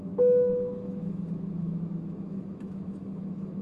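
Steady low hum of a jet airliner's cabin as it rolls along the runway after landing. About half a second in, a single clear tone rings out and fades away over about a second.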